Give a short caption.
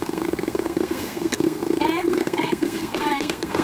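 Horse trotting on a sand arena surface: soft, scattered hoofbeats over a low steady rumble.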